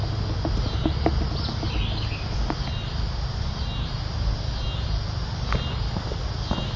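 Insects buzzing in a high, pulsing drone that swells and fades roughly once a second, over a low steady rumble. A short bird call sounds about one and a half seconds in, and a few faint clicks come and go.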